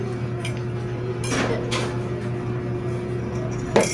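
A spoon in a glass mug, handled and then set down on a table with one sharp knock near the end, over a steady low hum.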